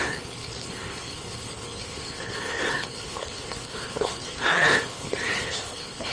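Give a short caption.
A baby's short breathy sniffs and huffs with his face pressed into a cat's fur.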